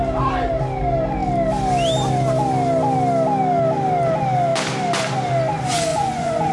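Vehicle siren sounding a fast, repeating falling wail, about two cycles a second, over a steady engine hum, used to drive a wild elephant off the road. Two sharp bangs about four and a half seconds in, half a second apart.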